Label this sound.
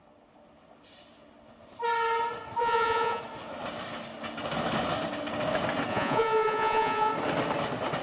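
train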